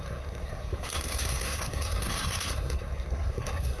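Plastic food packaging crinkling and rustling as potatoes are handled out of it, mostly between about one and nearly three seconds in, over a faint steady hum.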